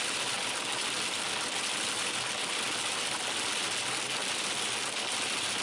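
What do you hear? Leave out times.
Cloth brush strips of a Ryko Softgloss XS soft-touch car wash spinning and slapping across a car's windshield with water spray, heard from inside the car as a loud, steady wash of noise.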